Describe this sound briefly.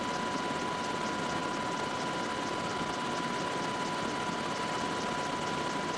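Military helicopter in steady flight, heard from on board: constant rotor and engine noise with a steady high whine running through it.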